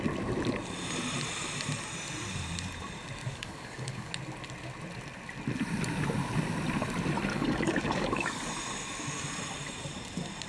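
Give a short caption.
Scuba diver breathing through a regulator, heard underwater.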